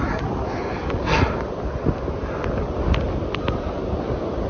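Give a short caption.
Wind blowing across the microphone over the steady wash of surf breaking on the beach.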